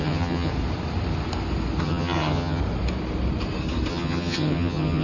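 Motor vehicle engine and road noise: a steady low rumble with a faint steady hum, a few light clicks and a brief hiss about two seconds in.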